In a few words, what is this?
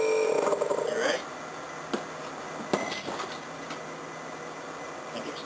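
glass bottle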